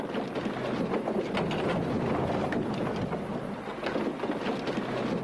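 Heavy sawn firewood logs sliding off a tipping trailer body, a continuous rumbling clatter of many logs knocking against each other and the metal bed as the load is dumped onto a pile.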